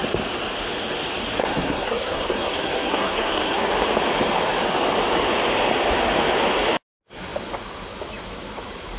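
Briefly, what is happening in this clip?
Footsteps on stone steps, a few scattered taps, over a steady outdoor hiss.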